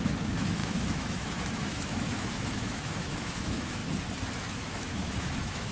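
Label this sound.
thunderstorm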